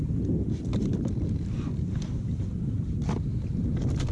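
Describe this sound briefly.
Wind buffeting the microphone on a kayak at sea, a steady low rumble, with water washing against the hull. Scattered sharp clicks and knocks come from the tackle and the fish being handled aboard.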